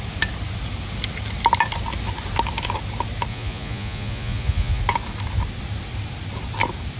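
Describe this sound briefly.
Scattered metallic clicks and clinks as the steel garter spring is worked off the shoes of a centrifugal clutch by hand.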